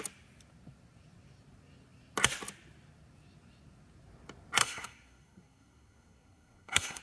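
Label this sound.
center punch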